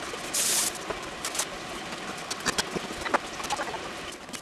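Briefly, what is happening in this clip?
Kitchen clatter: scattered knocks and clicks of a knife, board, dishes and utensils being handled, over a steady low hum.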